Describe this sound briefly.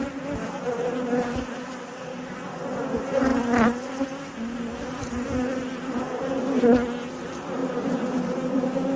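Honeybees buzzing on an open brood frame: a steady hum of many wings.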